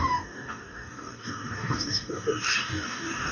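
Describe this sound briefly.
Scattered animal calls.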